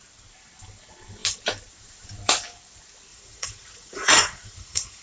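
A handful of sharp clicks and knocks from handling a nonstick frying pan holding garlic cloves in shallow, not yet sizzling oil. The loudest is a knock about four seconds in.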